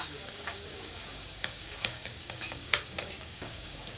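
Meat sizzling on a domed tabletop barbecue grill-pan (mookata), a steady frying hiss, with several sharp clicks and taps of utensils against the pan and dishes, the loudest about three seconds in.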